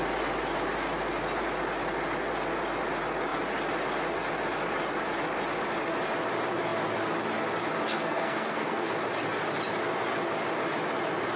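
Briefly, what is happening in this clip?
M4-class diesel-electric locomotive idling at close range.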